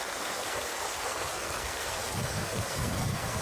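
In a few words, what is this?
stream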